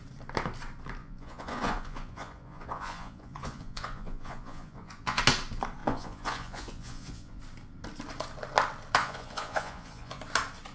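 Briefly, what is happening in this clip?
A cardboard box being opened and unpacked by hand: crinkling and rustling packaging, with scrapes, knocks and clicks as boxes and cards are handled.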